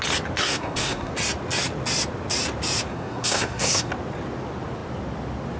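Aerosol spray paint can spraying in short bursts, about two or three a second, stopping about three and a half seconds in.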